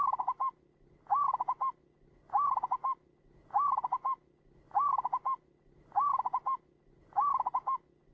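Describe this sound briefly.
Zebra dove (perkutut) singing: a quick run of short coo notes.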